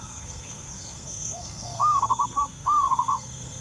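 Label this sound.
zebra dove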